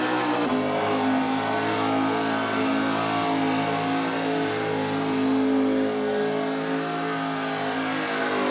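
Mud truck's engine revving hard and held at high revs while the truck churns through deep mud, its note climbing and settling under a second in, then staying nearly steady.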